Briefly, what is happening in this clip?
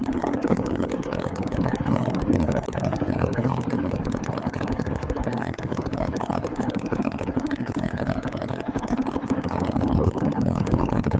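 KTM 450 EXC's single-cylinder four-stroke engine running steadily as the bike is ridden over a rough stone track, the note swelling briefly a few times, with an occasional knock.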